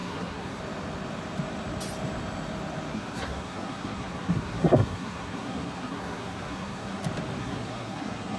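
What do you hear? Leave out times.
Front-loading garbage truck's diesel engine idling steadily.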